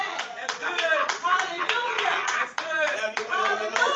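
Small congregation clapping irregularly, with several voices calling out over one another.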